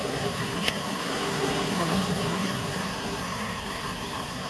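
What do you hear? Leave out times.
Passenger coaches of a locomotive-hauled train rolling past at low speed.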